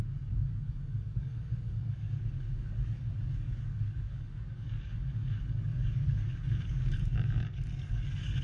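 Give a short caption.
Car driving at a steady cruising speed: a continuous low rumble of engine and road noise.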